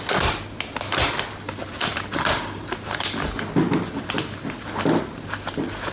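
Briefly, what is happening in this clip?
Wrapping paper crinkling and rustling in irregular short crackles as a small gift is unwrapped by hand.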